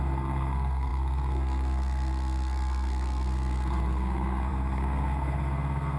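Cessna 172's piston engine and propeller droning steadily, heard from inside the cockpit.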